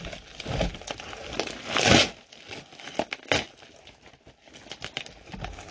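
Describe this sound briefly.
Plastic bag and brown packing tape crinkling and being torn off a tightly taped parcel.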